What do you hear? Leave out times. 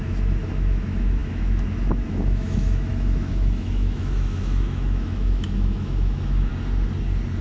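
Small boat's engine running under way.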